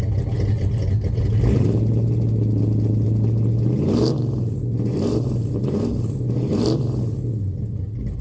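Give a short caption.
1970 Chevrolet Chevelle's engine running.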